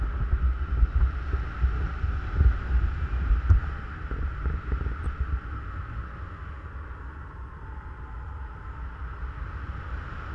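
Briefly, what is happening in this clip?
Wind rushing over the microphone of a paraglider in flight, a steady rush with a deep rumble underneath.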